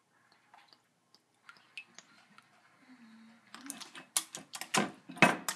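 Hot sauce bottle shaken upside down over a glass pie dish, the sauce spattering onto cream cheese. Near silence gives way about three and a half seconds in to a quick, irregular run of sharp clicks and splats.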